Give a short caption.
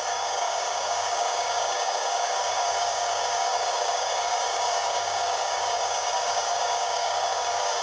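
Manson miniature lathe running with no load: its small open electric motor, with its cooling fan and belt drive up to the step pulley, whirring steadily, with a low hum underneath.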